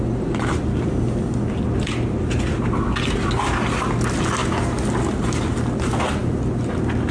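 Scattered rustles and clicks of takeout food containers being handled, over a steady low hum.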